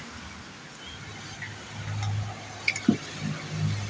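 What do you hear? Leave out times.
Engine oil pouring from a metal can into a plastic funnel.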